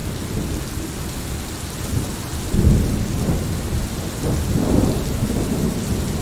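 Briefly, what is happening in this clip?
Thunderstorm: steady rain with several rolls of low thunder rumbling over it.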